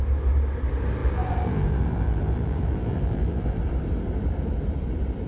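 A train passing: a loud, steady rumble with an even rush of noise.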